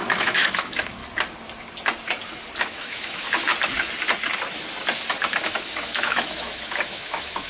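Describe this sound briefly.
Shower spray hissing onto plastic rain gutters and water running down them, with plastic balls clicking and knocking as they roll along the wet gutters.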